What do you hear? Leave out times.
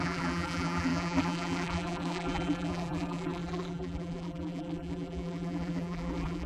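Kubota skid steer's diesel engine running steadily under hydraulic load while an OMEF tree shear works.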